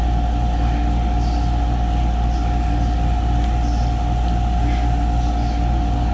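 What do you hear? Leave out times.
A steady low hum with a constant tone above it, from an unseen running machine or appliance. Now and then a faint soft scrape as a wooden skewer pushes melted soap out of a plastic cup into a silicone mould.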